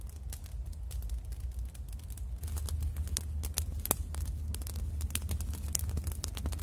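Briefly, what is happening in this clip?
Small wood campfire crackling with irregular sharp pops and snaps, mixed with the scraping and tearing of a wooden stick being worked by hand.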